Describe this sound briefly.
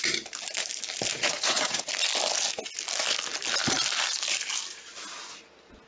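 Plastic wrapping on an Ultra Pro card-holder pack crinkling and tearing as it is opened. Scattered clicks and taps of handling come first.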